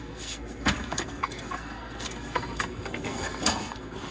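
A few light knocks and scuffs of car wheels and tyres being handled and set down on pavement, over a steady low background.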